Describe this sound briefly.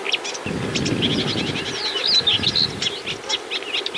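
Whinchat singing.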